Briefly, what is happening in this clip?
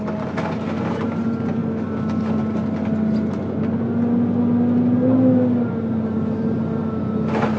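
2003 John Deere 230 LC excavator running under hydraulic load, heard from inside the cab; its diesel engine note rises and dips in pitch as the boom and bucket work.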